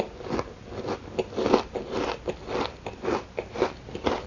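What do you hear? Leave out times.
A person chewing and crunching food close to the microphone.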